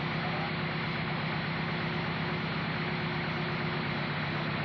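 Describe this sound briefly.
An engine idling steadily, an even hum that holds the same speed throughout.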